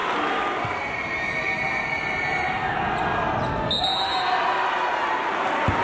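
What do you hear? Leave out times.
A basketball bouncing on a hardwood gym floor, a few separate thuds, over the steady chatter and shouting of a crowd, echoing in a large gym.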